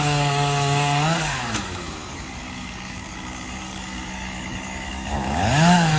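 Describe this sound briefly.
Chainsaw cutting through the limbs of a felled tree.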